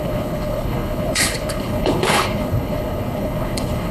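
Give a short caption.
Sharp clicks from a hand-held orthodontic wire cutter snipping archwire and working against the plastic typodont.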